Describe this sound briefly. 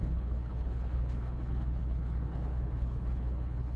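Steady low drone of a loaded inland cargo ship's diesel engine running under way, heard from the wheelhouse.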